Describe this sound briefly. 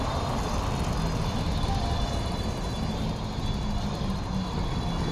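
Steady traffic noise on a busy city avenue: a constant low rumble of vehicles.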